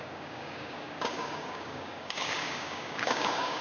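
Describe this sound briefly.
Badminton racket strikes on a shuttlecock.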